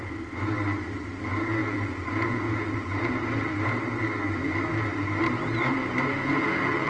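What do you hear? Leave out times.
Lada demolition-derby car's engine running steadily while the car stands still, heard from inside the stripped cabin.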